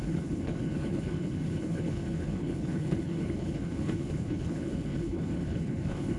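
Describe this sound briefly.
Steady cabin roar of a Boeing 737-800 in flight, heard from a window seat over the wing: its CFM56-7B jet engines and the airflow make a dense low rumble, with a few faint steady whining tones above it.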